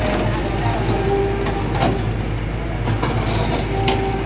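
Kobelco crawler excavator's diesel engine running steadily, with a few metallic clanks and brief squeaks from the machine.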